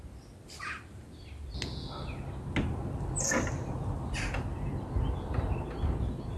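The metal latch and handle of a heavy wooden church door clicking and clacking as it is worked and the door is pushed open, the loudest clack about three and a half seconds in. Birds chirp faintly outside.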